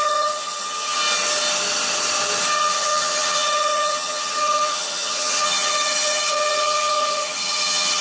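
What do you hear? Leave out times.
CNC router spindle running while its carving bit cuts a relief pattern into a wooden board: a steady high whine that fades in and out over the rasp of the bit chewing through the wood.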